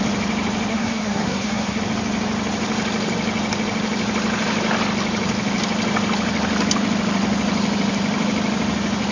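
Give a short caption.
A small fishing boat's outboard motor idling with a steady low hum.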